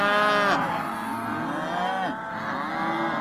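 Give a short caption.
A herd of Hereford calves at weaning bawling together, many overlapping calls without a break.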